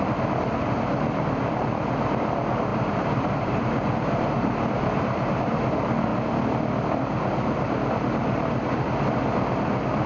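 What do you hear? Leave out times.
Ilyushin Il-14's right engine, a Shvetsov ASh-82T 14-cylinder radial, running at a steady speed with its propeller turning, in a ground run-up to test it after its oil cooler was replaced.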